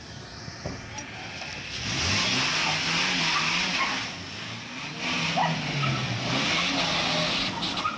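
Police SUV accelerating away with its engine revving and loud tyre noise for several seconds. The sound drops off suddenly near the end.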